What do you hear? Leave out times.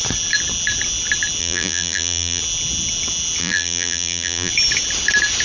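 Crickets chirring steadily at a high pitch, with irregular clusters of short, faintly ringing clicks.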